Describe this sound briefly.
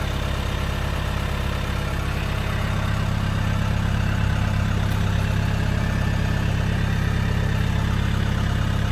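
1979 Land Rover 109 Series III Santana engine idling with a steady low hum, a few light clicks and knocks over it.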